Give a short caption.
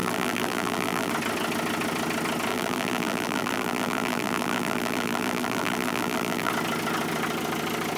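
Inboard marine diesel engine idling steadily just after being started.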